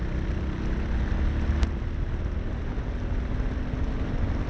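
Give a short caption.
Honda cadet kart's small single-cylinder four-stroke engine running at race pace.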